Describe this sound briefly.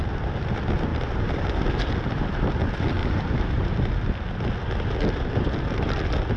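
Steady, loud wind buffeting the microphone of a camera on a road bike riding in a racing group at about 26 mph.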